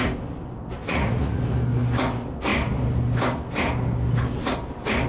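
Starter solenoid of a Detroit Diesel 12V71 generator clicking in and out about four times, each engagement bringing a low steady hum that lasts under a second before the release click, while the engine does not turn over. The batteries are too flat to crank it.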